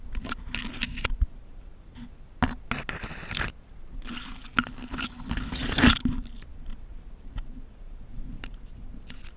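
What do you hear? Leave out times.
Leaves and branches scraping and rustling against a kayak and the camera as it is pushed through overgrown willow and reeds, coming in irregular bursts with a few sharp snaps and knocks.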